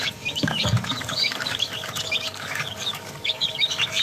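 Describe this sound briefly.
A crowd of newly hatched chicks of the Kosovo tricoloured and Piklajka breeds peeping continuously in the hatching tray of an incubator, over a steady hum.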